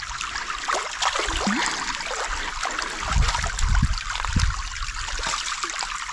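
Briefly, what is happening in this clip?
Creek water trickling steadily.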